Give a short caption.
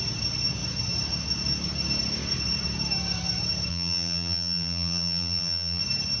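Cicadas droning steadily in two high, unchanging tones over a continuous low rumble.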